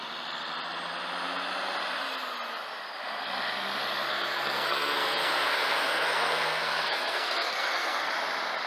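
Heavy diesel trucks driving past close by: engines pulling, their pitch stepping up and down, over loud tyre and road noise that builds to its loudest about five to six seconds in.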